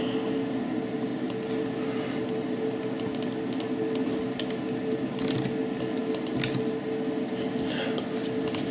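Scattered clicks on a laptop keyboard, a few at a time with pauses between, over a steady low hum.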